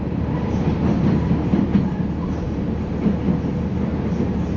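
Cabin sound of a KiHa 40 series diesel railcar running along the line: a steady low rumble of engine and wheels on the track, with a couple of faint knocks about two and three seconds in.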